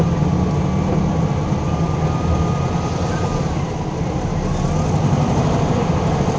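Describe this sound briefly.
Air-cooled Volkswagen's flat-four engine running at a crawl in slow town traffic, heard from inside the cabin as a steady low drone, with a faint steady whine above it.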